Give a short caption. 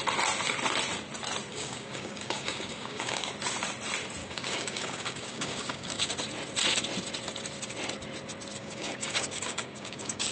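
Baking paper crinkling and rustling under hands that fold and twist the raw dough edges of an empanada to seal them: an irregular run of soft crackles and scratches with a few sharper ticks.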